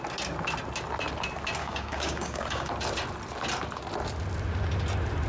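Crunching steps and small wheels rolling on gravel as a boat trailer is hauled by hand, with light metal rattles. About three and a half seconds in it changes to metal clinking at a pickup's trailer hitch over a low steady hum.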